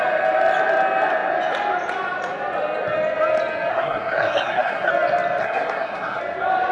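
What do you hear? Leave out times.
A basketball being dribbled on a hardwood gym floor, with repeated bounces under the chatter and shouts of a crowd of spectators and players.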